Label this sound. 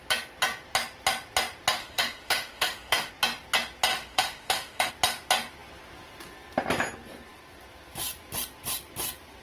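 hammer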